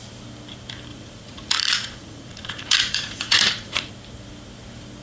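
Paper and cardstock pieces handled and pressed down on a craft mat: a few short, scratchy rustles about two, three and three and a half seconds in.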